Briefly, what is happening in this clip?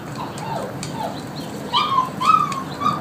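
Alaskan Malamute puppy whimpering in a string of short, high whines, each dropping in pitch.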